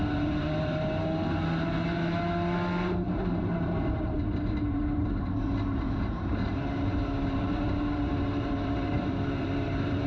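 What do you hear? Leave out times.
Front-wheel-drive race car's engine at racing speed, heard from inside the cabin over a constant rushing noise.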